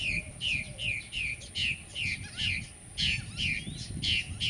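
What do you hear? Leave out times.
Purple martin nestlings begging at the nest gourd.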